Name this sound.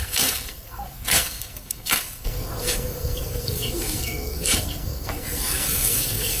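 impacts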